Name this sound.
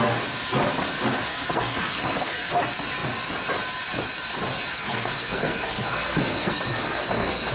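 steam locomotive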